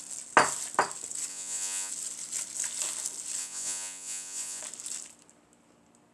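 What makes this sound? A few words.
food mixing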